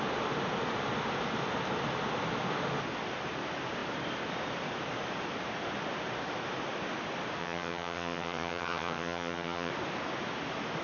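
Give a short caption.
River water rushing and gurgling past in a steady flow.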